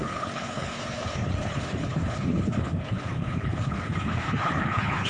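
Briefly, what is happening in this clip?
Steady wind and road noise while cycling along an asphalt road.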